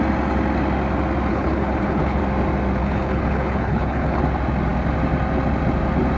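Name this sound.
motor grader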